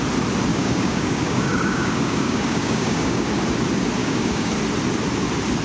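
Steady low rushing noise, like wind, from a black metal demo cassette, with a faint short tone about one and a half seconds in and no instruments playing.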